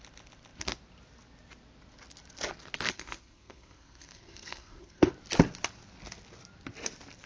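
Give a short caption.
Plastic shrink-wrap being picked at, torn and crinkled off a cardboard board-game box, with handling of the box.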